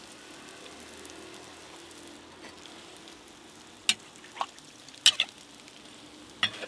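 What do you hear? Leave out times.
Hotteok frying in oil on a flat griddle, sizzling steadily, with sharp clicks and knocks scattered throughout.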